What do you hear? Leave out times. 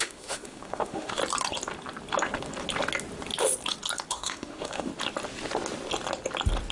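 A person biting and chewing pieces of spicy braised pig's tail, heard up close as a steady, irregular run of short clicks and smacks.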